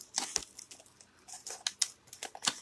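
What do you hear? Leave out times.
Cellophane shrink wrap being torn and crinkled off a Yu-Gi-Oh card box by hand. A few scattered taps and clicks come first.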